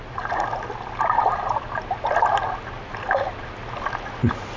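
Muffled underwater water sounds, gurgling in soft surges about once a second, with scattered faint clicks.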